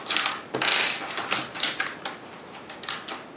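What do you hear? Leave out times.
Plastic keycaps clicking and rattling as they are handled and pressed onto mechanical key switches: a string of irregular sharp clicks.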